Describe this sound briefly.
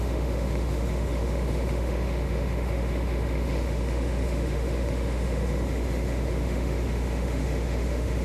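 Three-axle crane truck's diesel engine idling steadily with a constant low hum.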